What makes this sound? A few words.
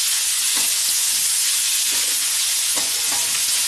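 frying food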